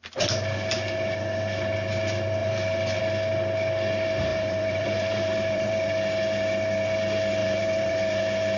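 Benchtop drill press switched on: its motor starts about half a second in and then runs steadily with an even hum and a steady whine.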